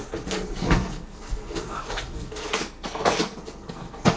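Rummaging through clear plastic storage boxes of IC sockets: an irregular run of rattles, clicks and knocks as boxes are handled and swapped.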